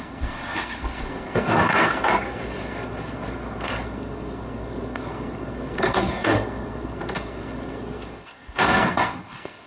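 A refrigerator door opened with a knock about one and a half seconds in, glass jars clinking on the shelf as one is taken out, and another clatter about eight and a half seconds in, all over a low steady hum that stops shortly before the last clatter.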